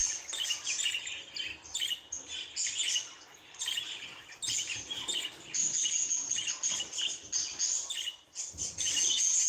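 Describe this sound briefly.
Budgerigar chattering and warbling: a dense run of quick, high chirps and squawks with a few short breaks.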